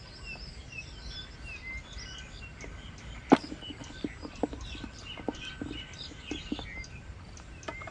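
Small birds chirping repeatedly over a faint steady high whine. A sharp click comes about three and a half seconds in, followed by several softer knocks as the cast net is handled.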